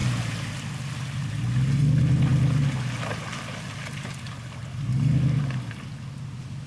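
SUV engine revving in surges about every three seconds as the 4x4 climbs out of a muddy creek crossing up a steep bank, the throttle rising and falling under load. Faint splashing and crackle of mud and water under the tyres.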